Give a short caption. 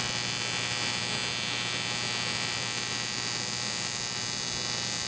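AC TIG welding arc buzzing steadily on the aluminium crankcase of a 1947 Harley-Davidson EL knucklehead, a repair weld on a cracked case, with a hiss over the buzz.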